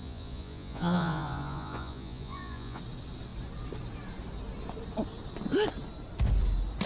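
A steady, high-pitched chorus of summer insects. A short vocal exclamation comes about five and a half seconds in, followed by two dull thumps near the end.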